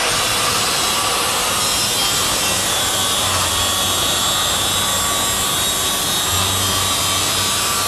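Portable circular saw running steadily and cutting through 1/4-inch luan plywood, guided along a straight-edge fence. The blade is trimming the guide's base so that its edge marks the exact offset of the blade.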